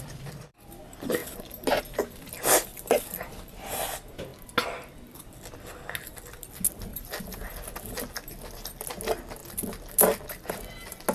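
A person eating noodles: chewing, with irregular short clicks and smacks.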